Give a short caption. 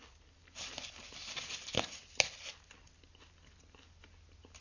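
Light taps and clicks of crisp sugar-free lemon wafer cookies being set down and stacked on a plate.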